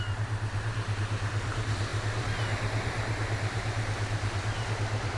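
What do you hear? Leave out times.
Ocean wave sounds: a steady wash of surf that slowly swells and eases, over a constant low hum, with a few faint short chirps high above.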